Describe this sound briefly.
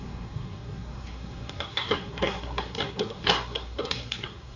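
Scattered small clicks and taps of fly-tying tools being handled, the UV-cure resin bottle and a UV curing light.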